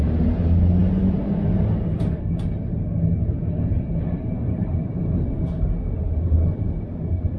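A 1942 vintage tram running on its rails, heard from inside the driver's cab: a steady rumble of wheels and motor with a low hum. Three brief high ticks come about two, two and a half, and six seconds in.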